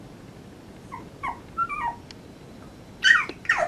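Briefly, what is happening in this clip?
Two-week-old Labrador retriever puppies crying in many short, high, falling squeaks and whines.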